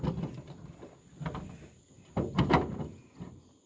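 A few hollow knocks and bumps of a homemade outboard motor being set onto the transom of an aluminium boat, the loudest a little past halfway.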